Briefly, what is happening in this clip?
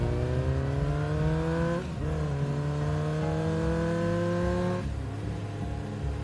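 A motor vehicle engine accelerating hard through the gears.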